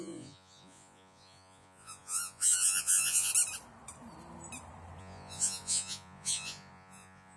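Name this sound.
dogs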